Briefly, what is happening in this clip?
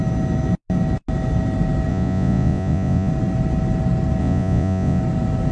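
Helicopter in flight heard from inside the cabin.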